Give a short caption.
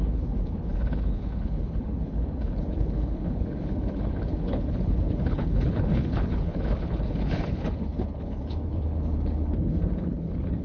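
Ford F-150 pickup driving, heard from inside the cab: a steady low rumble of engine and road noise.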